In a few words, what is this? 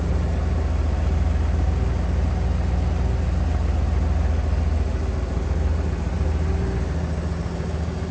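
car engine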